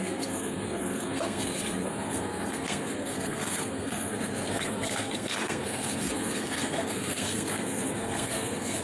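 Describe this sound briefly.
Sheet of origami paper rustling and crackling as it is folded and creased by hand, a scatter of short crackles over a faint steady hiss.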